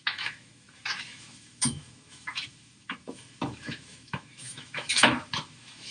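A person climbing onto a plastic toilet seat and up onto a metal grab bar: scattered soft knocks, shoe scuffs and clothing rustles, loudest about two thirds of the way through.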